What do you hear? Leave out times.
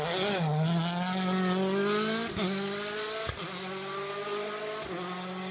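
Rally car engine approaching.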